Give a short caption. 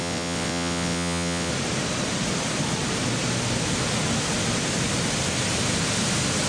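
Steady hiss of steam escaping from the Southern Railway Merchant Navy class 4-6-2 steam locomotive 35018 'British India Line' as it rolls in slowly.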